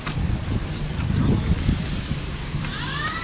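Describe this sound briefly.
Outdoor city street ambience while walking: a steady low rumble of traffic and wind on the microphone.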